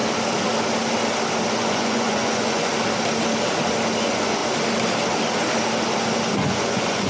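MTA R160B subway car running through a tunnel, heard from inside the car: a steady rumble with a low, even hum. Two short, louder sounds come near the end.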